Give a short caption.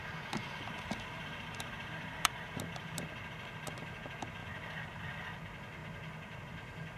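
Sound decoder in a model Alco RS3 diesel locomotive playing a steady diesel engine drone through the model's small speaker as it runs.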